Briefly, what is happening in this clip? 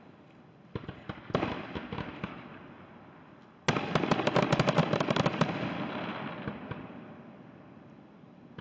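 Aerial firework shells bursting.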